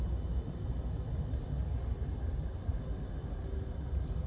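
Car running along a road, heard from inside the cabin: a steady low rumble of engine and tyres, with faint steady high tones above it.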